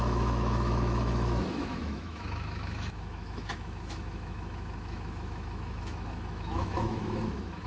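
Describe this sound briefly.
JCB backhoe loader's diesel engine running loud and steady under load.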